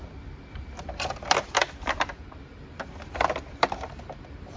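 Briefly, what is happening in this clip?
Hard plastic toy ambulance being handled: a steady run of sharp clicks and knocks from its plastic body and hinged doors.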